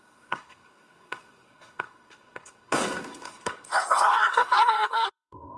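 A few sharp knocks, then a loud clatter as the basketball shot reaches the backboard and rim, followed by a boy's excited shouting in celebration.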